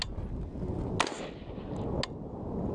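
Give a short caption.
Rifle shots on a range: five sharp cracks.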